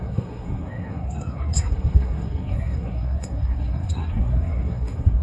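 Birds chirping faintly now and then over a steady low rumble of outdoor noise on the microphone.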